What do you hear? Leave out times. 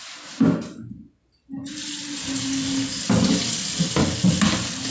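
Hand-washing dishes at a stainless steel kitchen sink: tap water runs in short spurts.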